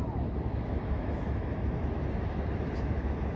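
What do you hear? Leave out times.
Steady, even outdoor harbour background noise, a low rumble with no distinct events.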